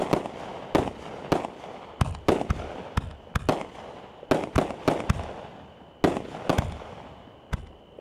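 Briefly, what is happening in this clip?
Consumer fireworks going off in quick, irregular succession.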